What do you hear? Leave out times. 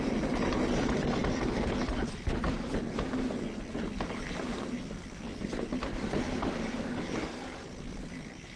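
Mountain bike rolling fast down a dirt forest trail: tyre noise over dirt and roots with the chain and bike rattling, swelling and easing with speed.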